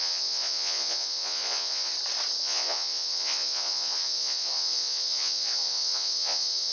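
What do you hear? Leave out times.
A steady, high-pitched chorus of insects, unbroken throughout, with faint scattered footsteps on grass and leaf litter.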